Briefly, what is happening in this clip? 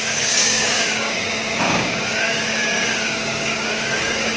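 Steady drone of workshop machinery, with a low hum and a whine that slowly wavers up and down.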